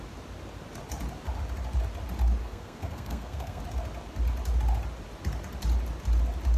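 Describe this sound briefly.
Soft typing on a slim low-profile keyboard: quick runs of light key clicks in bursts, with short pauses between them.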